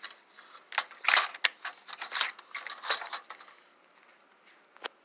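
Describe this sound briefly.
Objects being moved and set down on a cluttered workbench.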